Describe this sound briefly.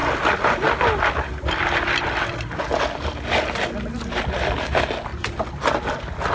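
Shallow seawater sloshing and splashing around shoreline rocks as hands work in it, with many short clicks and knocks.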